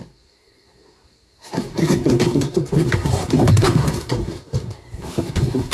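Brittany puppy and its mother at play: low play growls, with paws and claws scuffling and clicking on wooden porch boards. The sound cuts out for over a second near the start, then comes back in uneven bursts.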